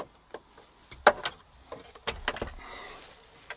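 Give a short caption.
Scattered light clicks and taps of a screw being worked into the plastic gauge cluster behind the steering wheel.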